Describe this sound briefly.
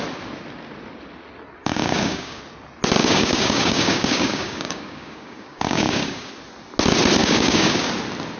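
A 99-shot, 1.2-inch-bore firework cake (YT 4105, 1.3G) firing.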